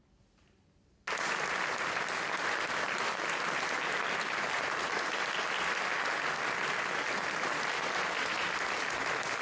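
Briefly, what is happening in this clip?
Audience applauding, a dense steady clapping.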